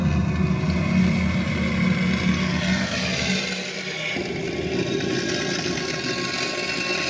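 Steady mechanical running noise with a low hum that drops away about halfway through, leaving a higher hiss.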